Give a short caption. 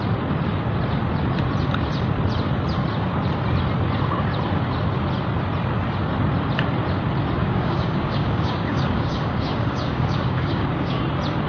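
Outdoor background noise.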